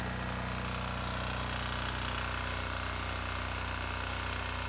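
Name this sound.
diesel engine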